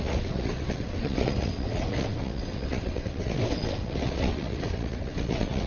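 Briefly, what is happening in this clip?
Empty covered hopper cars of a narrow-gauge freight train rolling steadily past at close range. The wheels clatter over the rail joints in a continuous run of clacks over a low rumble.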